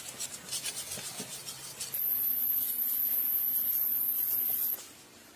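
Scratchy rubbing and scraping on a rough surface for about two seconds. Then a loud, steady, very high-pitched hiss runs for about three seconds and cuts off suddenly.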